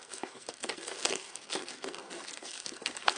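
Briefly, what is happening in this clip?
Clear plastic shrink-wrap being peeled and pulled off a cardboard model kit box: continuous crinkling and crackling.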